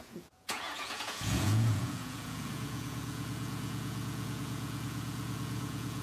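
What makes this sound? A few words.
car engine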